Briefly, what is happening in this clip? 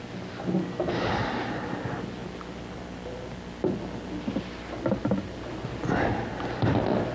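A cellist moving about with his cello after playing: a few sharp knocks.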